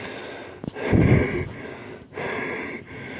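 A person breathing hard in a series of ragged gasps, a breath roughly every half second to second. The loudest gasp comes about a second in, with a low thud under it.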